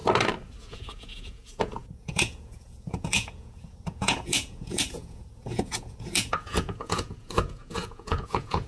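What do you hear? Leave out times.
A chef's knife chopping on a plastic cutting board, slicing carrots and mincing garlic.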